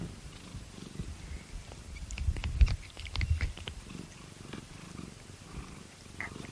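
Domestic cat purring close up, a low pulsing rumble that swells about two and a half seconds in, with light scratchy rubbing as the cat presses its face against a plastic comb-toothed brush.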